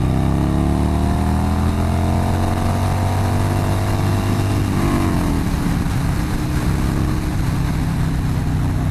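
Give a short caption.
Harley-Davidson Sportster 48's air-cooled V-twin engine under way.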